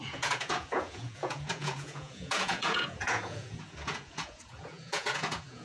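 Perforated metal skimmer ladle scraping and knocking against the sides of a large aluminium pot as cooked rice is scooped and stirred: irregular clicks and scrapes, a cluster of the loudest strokes a little past halfway.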